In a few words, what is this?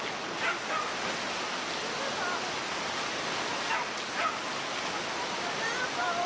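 river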